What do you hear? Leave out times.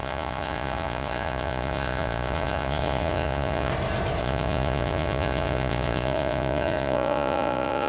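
EMD SW1500 switcher locomotive's diesel engine running as it approaches hauling freight cars, with wheels clicking over the rail joints.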